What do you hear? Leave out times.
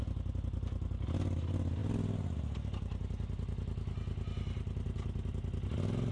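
Polaris RZR side-by-side engine revving in repeated short bursts between steady running as the machine crawls up a steep rock ledge.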